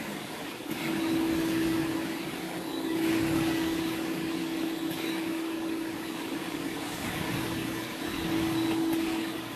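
Portable carpet extractor's vacuum motor running as the cleaning wand is drawn across shag carpet, suction hissing. A steady hum in the sound breaks off and returns several times over the strokes.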